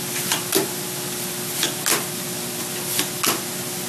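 Playing cards dealt one at a time onto a desk: three crisp taps about a second and a half apart, each with a softer tick just before it.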